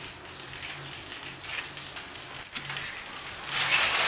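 Metal rattling and scraping from a collapsible steel gate being handled, loudest in a noisy rush near the end, over a steady hiss.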